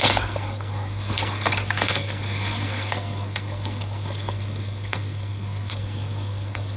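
Close-up kissing sounds into the microphone: two louder kisses right at the start, then single short lip smacks about every second, over a steady low hum.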